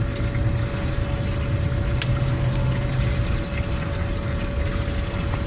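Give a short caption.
A bass boat's motor humming steadily: a level, even tone over a low rumble.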